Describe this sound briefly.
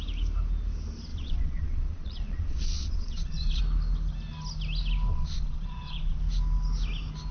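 Open-air lake ambience: a steady low rumble with frequent short clicks and small splashes, and a few faint bird chirps.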